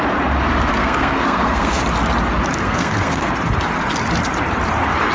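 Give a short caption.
A garden hose jet of water splashing steadily onto a car bonnet, rinsing off clay-bar residue, with a low rumble underneath.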